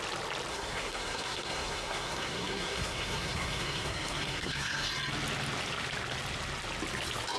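Chicken gravy boiling in an open steel pot over a wood fire, a steady bubbling hiss, while steel tongs stir it. There is a brief louder rasp about four and a half seconds in, and a few light clicks of the tongs against the pot near the end.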